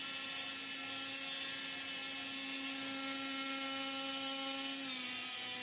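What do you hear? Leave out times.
Powered bone saw running steadily as it cuts the osteotomy through a dog's tibial crest, a high whine whose pitch sags and recovers a few times under load.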